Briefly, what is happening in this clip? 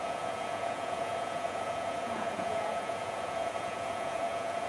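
Cine film projector running: a steady motor whir with a constant hum that does not change.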